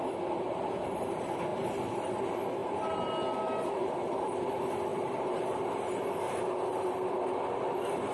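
Passenger train running, heard from the rear of the last car: steady rolling noise of wheels on rail. A short, high, even tone sounds briefly about three seconds in.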